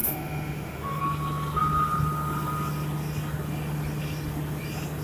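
KRL Commuter Line electric train running straight through the station along the platform without stopping, with a steady low hum and rumble from the passing cars. A few faint steady tones come and go over it.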